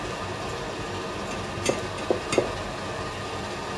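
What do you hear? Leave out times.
Steady hum of glassblowing studio equipment, broken by a few sharp metallic clinks of a steel blowpipe on steel.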